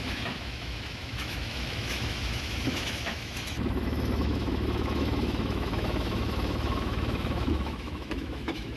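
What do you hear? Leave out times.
Rock crusher running and crushing stone: a steady heavy machine rumble with a constant clatter and cracking of rocks being broken.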